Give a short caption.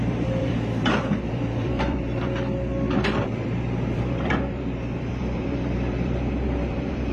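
Hitachi excavator's diesel engine running steadily, heard from inside the operator's cab, with several clunks as the boom and bucket dig out the peat.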